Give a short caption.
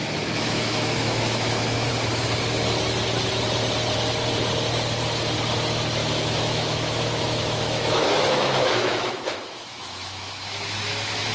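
Wood crusher running at speed with a steady hum and the hiss of sawdust being thrown out.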